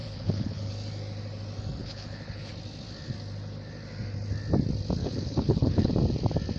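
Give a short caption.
Electric brushless motor and propeller of a small coroplast RC plane buzzing faintly as it flies overhead, over a steady low engine hum.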